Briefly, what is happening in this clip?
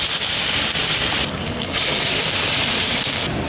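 Besan-battered pumpkin flowers frying in hot mustard oil in a kadai.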